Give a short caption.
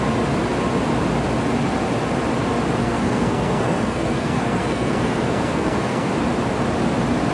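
Steady hum and rumble of Shinkansen trains standing at the platforms in an enclosed station hall, with no pass-by or departure.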